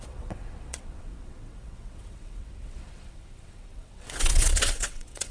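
A small clear plastic zip bag of resin diamond-painting drills crinkling as it is handled, beginning about two-thirds of the way in with a low bump. Before that there are only a few faint clicks.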